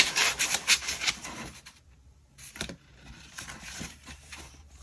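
Cardstock and patterned paper rustling and scraping as hands handle and flex a stack of paper pockets, busy for about the first two seconds, then only a few faint rubs.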